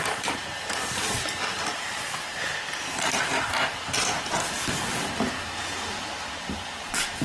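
Small plastic Lego pieces being handled, clicking together and tapping as they are set down on a wooden table: a few faint, scattered clicks.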